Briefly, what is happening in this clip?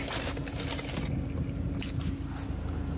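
A brown paper fast-food bag crinkling and rustling as it is handled, with eating sounds, in irregular crackly bursts over a steady low hum of the car.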